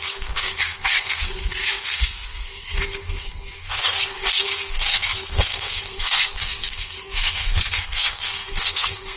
wetter rag rub
Rapidly rubbing a surface with a very wet sponge. Wringing it out and squeezing it in the middle of the file.
dishrag, rubbing, grind, cloth, squeeze, wring, friction, rub, rag, cleaning, fabric